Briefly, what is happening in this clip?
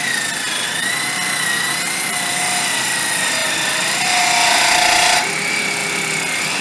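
Parkside cordless circular saw on a 2Ah battery cutting into a thick timber beam with the blade buried full depth: the motor whine wavers and sags under the heavy load.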